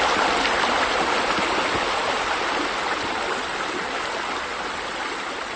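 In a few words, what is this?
flowing water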